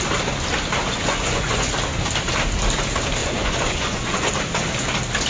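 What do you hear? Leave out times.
Steady rain falling, an even hiss with faint scattered taps of drops.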